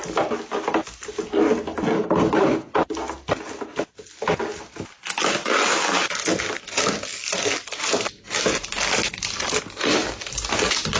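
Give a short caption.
Foil and plastic snack wrappers crinkling, with irregular light taps and clicks as packs are set into a plastic drawer organiser.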